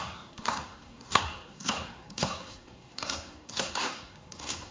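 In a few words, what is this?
knife chopping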